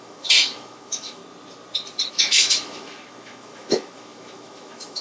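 African grey parrot making short high clicks and hissy squeaks at scattered moments, with one sharp knock about four seconds in.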